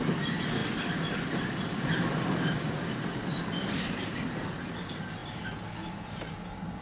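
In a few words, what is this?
train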